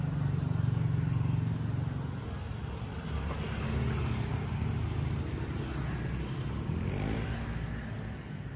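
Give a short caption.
Street traffic.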